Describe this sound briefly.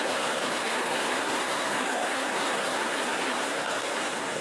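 Small sea waves washing steadily on the shore.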